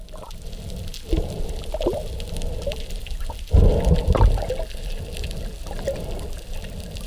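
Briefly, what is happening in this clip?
Muffled underwater water sounds.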